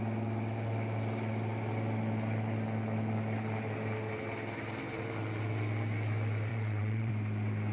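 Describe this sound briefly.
Helicopter lifting off and flying away, its turbine engines and rotors making a steady, even drone with a strong low hum.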